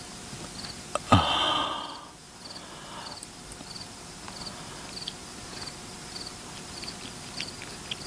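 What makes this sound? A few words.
cricket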